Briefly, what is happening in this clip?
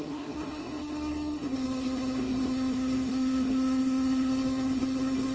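Honda CB400 Super Bol d'Or's 400 cc inline-four engine running at steady high-rpm cruise, around 8,000 to 10,000 rpm.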